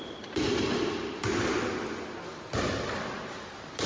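An air volleyball, a light soft ball, struck by players' hands four times in a rally. Each hit is a sharp slap with a ringing echo off the hall, and the first and last are the loudest.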